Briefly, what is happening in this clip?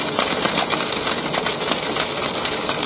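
Hot oil sizzling and crackling on freshly air-fried, flour-coated chicken thighs and legs.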